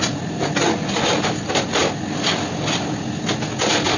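Clattering knocks from a long oven-loading board and its metal frame as bread is slid into a deck oven and the empty board is pulled back and lifted, the loudest knocks near the end. A steady machine hum runs underneath.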